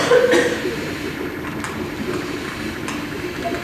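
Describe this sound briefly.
MakerBot 3D printer running as it prints, its stepper motors and cooling fan making a steady mechanical hum.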